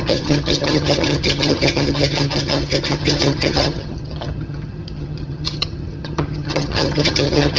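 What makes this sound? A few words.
citrus juicer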